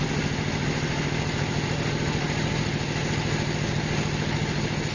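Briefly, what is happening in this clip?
Band sawmill running and sawing lengthwise through a teak log: a steady mechanical drone with the hiss of the band blade in the wood.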